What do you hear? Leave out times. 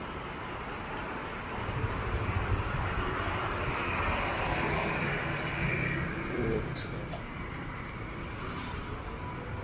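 Street traffic running by on a city road.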